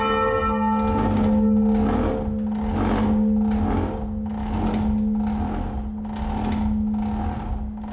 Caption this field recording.
Maletable (Orne), Église Notre Dame de la Salette, Le mécanisme + la Volée